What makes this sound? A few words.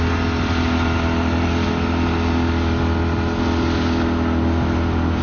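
outboard motor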